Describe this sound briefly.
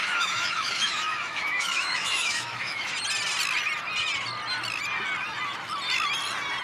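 A large mixed flock of feeding gulls, mostly herring gulls with black-backed gulls among them, all calling at once. Many overlapping rising and falling cries run together into one unbroken din.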